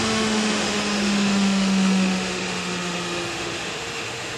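Table saw winding down after being switched off: a hum falls slowly in pitch and fades out about two and a half seconds in. A steady rush from a running dust collector carries on underneath.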